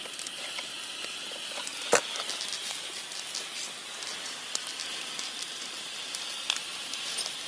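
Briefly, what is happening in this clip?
An expired hand-held orange smoke flare burning with a steady hiss.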